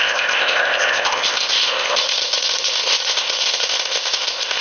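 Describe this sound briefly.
Dozens of marbles rattling down a wavy-grooved HABA wooden chute and clattering onto a wooden floor, a dense continuous clatter.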